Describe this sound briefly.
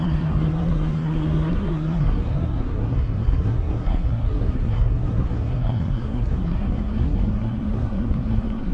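1966 Alfa Romeo Giulia TI's twin-cam four-cylinder engine running steadily at freeway cruising speed, heard from inside the cabin over a constant road and wind rumble.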